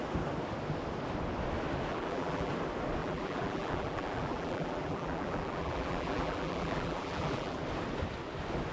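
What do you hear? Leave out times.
Class 3 whitewater rapids rushing around a canoe as it runs through them.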